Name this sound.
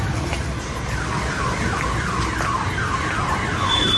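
car alarm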